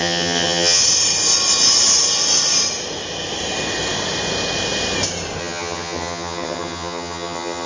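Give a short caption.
Table saw starting up, its motor whine climbing to full speed.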